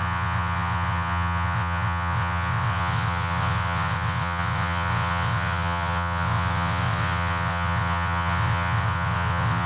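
Small narrow-gauge locomotive engine running steadily at idle, a deep, even hum. A steady hiss joins in about three seconds in.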